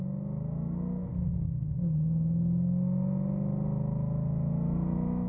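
Shelby GT500's supercharged V8 accelerating hard through the gears, the engine note climbing and dropping at upshifts about one and two seconds in, then climbing steadily again with a brief dip near the end. It is heard from the open cabin of the convertible, with wind rush.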